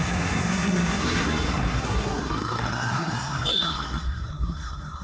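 Steady low rumble of road traffic, with a brief high beep about three and a half seconds in.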